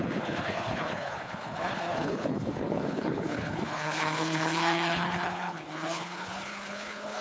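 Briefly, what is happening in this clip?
Rally car engine running hard at high revs as the car approaches and passes on a snow stage.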